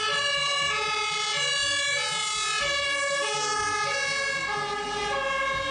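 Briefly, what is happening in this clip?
Two-tone siren of a German MAN fire engine alternating steadily between a high and a low note, over the low rumble of the truck.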